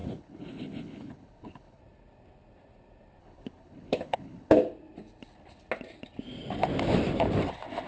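Hand-twisted spice grinder grinding over a cooking pot for about a second and a half, then a pause. Then a few sharp clinks of glass or metal, and scraping, rustling handling noise near the end.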